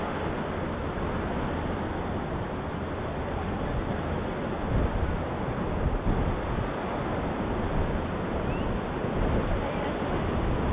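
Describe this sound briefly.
Ocean surf washing onto a beach, a steady rushing noise.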